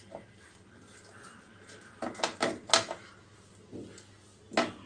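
Flour and ghee being rubbed together by hand in a glass bowl: faint rustling with scattered light clicks and knocks of hand and bowl, a quick cluster of them about two seconds in.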